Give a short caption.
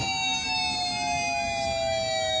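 Siren wail.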